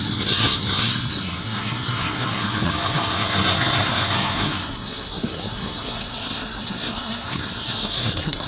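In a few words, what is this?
RC car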